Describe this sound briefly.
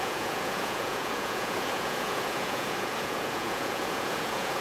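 River water rushing past steadily, an even hiss of flowing water.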